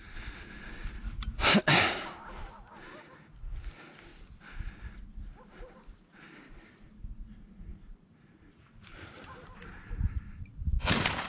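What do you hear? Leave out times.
Shotgun reports at a thrush shoot.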